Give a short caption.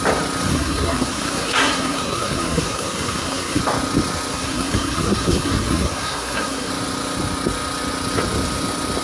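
Cordless impact driver driving screws through corrugated metal roofing panels, in short loud bursts.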